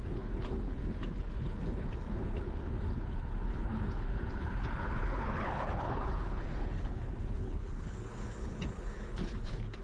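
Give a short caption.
Wind buffeting an action camera's microphone on a moving bicycle, a steady low rumble with tyre and road noise and scattered small clicks and rattles.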